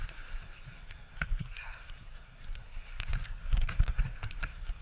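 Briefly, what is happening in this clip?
Mountain bike descending a rough forest trail: steady tyre rumble and wind on the microphone, with frequent knocks and rattles as the bike runs over roots and rocks, and a few louder jolts.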